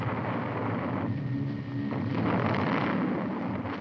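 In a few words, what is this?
rumble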